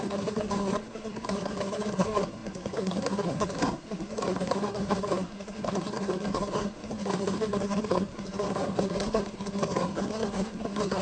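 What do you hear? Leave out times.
Voron 3D printer printing at high speed: its stepper motors whine and buzz steadily as the toolhead darts about.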